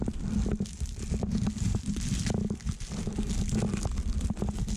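Plastic packaging and a padded bubble mailer being handled and crinkled close to the microphone, with many small crackles over a heavy, low rubbing noise from the camera being moved.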